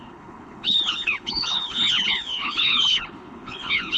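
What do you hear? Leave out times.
Common gulls calling.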